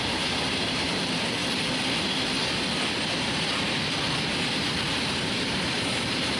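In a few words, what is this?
freight train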